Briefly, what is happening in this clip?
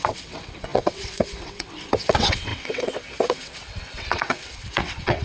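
A series of irregular sharp knocks and taps, wood and metal, from a rake's wooden handle being worked in the rake head's metal socket.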